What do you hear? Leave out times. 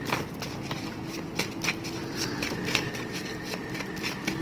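A small deck of word cards being shuffled by hand: faint, irregular soft ticks and slides of the cards against each other.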